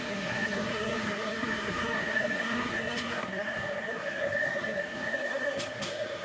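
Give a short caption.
Bombardier Traxx electric locomotive hauling a container freight train past.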